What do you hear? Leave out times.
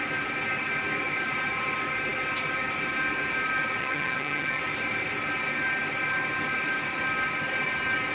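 CNC turret lathe taking a finishing cut on a car AC pipe fitting: the spindle turns steadily with a high whine of several steady tones over an even rushing noise.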